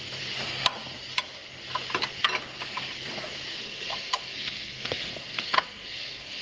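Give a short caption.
Irregular metal clicks and clinks of a wrench and hand tools working against engine parts, over a steady hiss and a faint low hum.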